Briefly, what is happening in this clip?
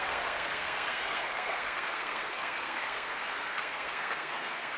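Audience applauding, dying away slowly.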